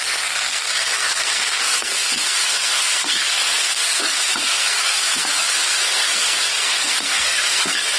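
Chopped chives frying in oil in a metal wok, a steady sizzle, while a metal spatula stirs and tosses them, scraping and clinking against the wok about once a second.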